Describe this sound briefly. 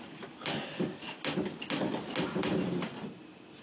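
Someone getting out of bed.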